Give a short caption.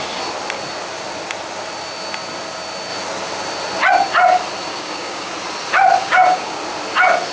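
West Highland white terrier barking: short, sharp barks in quick runs of two to four, repeated again and again.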